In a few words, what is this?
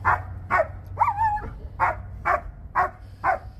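dog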